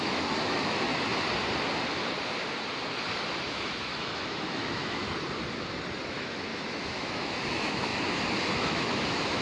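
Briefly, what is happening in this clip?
Ocean surf breaking and washing up a sandy beach.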